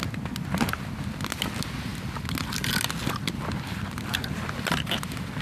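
Campfire of split wood crackling, with irregular sharp pops and snaps, along with the scuff and knock of firewood being handled at the fire ring. The loudest knock comes about four and a half seconds in.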